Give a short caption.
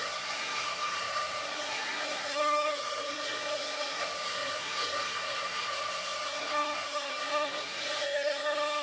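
Several CNC wood router spindles running at speed, a steady high whine over a broad cutting hiss, with a lower hum that wavers in and out.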